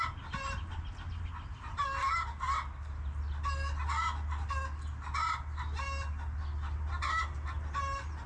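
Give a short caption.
Backyard hens clucking continuously: many short, repeated calls overlapping one another, over a steady low rumble.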